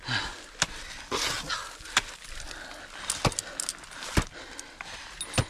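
Ice tools and crampons striking and scraping waterfall ice, with a sharp hit about every second.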